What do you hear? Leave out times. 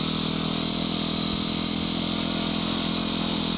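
Honda CRF250X single-cylinder four-stroke enduro motorcycle engine running steadily at part throttle.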